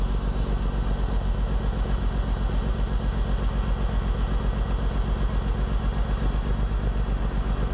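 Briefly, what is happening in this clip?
BMW E46 engine idling with an even, regular pulse while single ignition coils are disconnected in a power balance test to find a misfiring cylinder. The cylinders tried here are still contributing.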